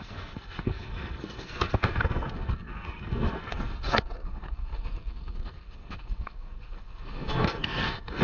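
Wind buffeting the microphone on a small open boat at sea, a rough steady rumble with scattered knocks and clicks from handling of the rod and gear.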